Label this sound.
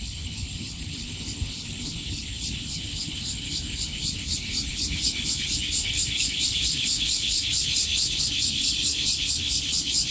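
cicada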